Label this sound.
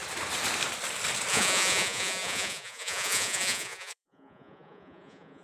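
rustling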